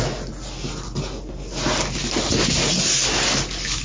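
Utility knife slicing along the taped seam of a cardboard box: scratchy scraping of the blade against the cardboard, with a louder scrape about three seconds in.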